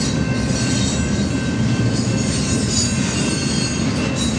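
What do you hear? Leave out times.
Double-stack container freight train cars rolling past: a steady, even rumble of wheels on rail with thin high squeals from the wheels now and then.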